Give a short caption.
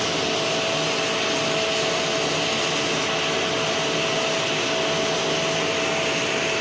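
Air blower of a cupola furnace running steadily: a loud rush of air with a constant whine.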